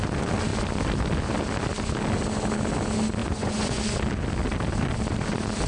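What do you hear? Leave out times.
Multicopter drone's motors and propellers humming steadily, picked up by the drone's own onboard camera, with wind noise over the microphone.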